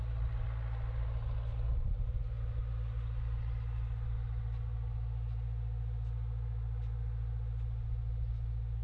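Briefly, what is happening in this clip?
John Deere four-cylinder turbodiesel engine driving a 1200 gpm irrigation pump at 40–45 psi for a center pivot, heard from nearly a quarter mile away as a steady low drone.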